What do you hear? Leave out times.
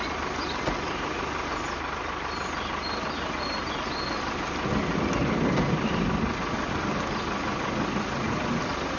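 A tractor engine running steadily.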